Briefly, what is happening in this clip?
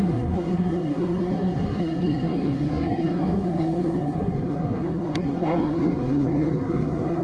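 Terex PT100 compact track loader's diesel engine running steadily under load, with a constant high tone over the engine hum as it drives and works gravel.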